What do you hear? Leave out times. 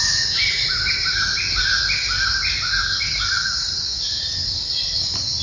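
Forest ambience: a steady high-pitched insect drone.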